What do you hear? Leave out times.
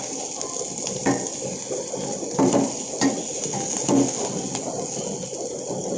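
Nearly cooked clove beans frying in an aluminium pan with a faint steady sizzle. A metal spoon scrapes and knocks against the pan now and then as they are stirred.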